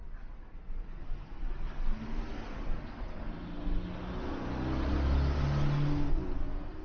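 A car driving past close by: engine and tyre noise swell over a few seconds, loudest about four and a half to five and a half seconds in, then fade away.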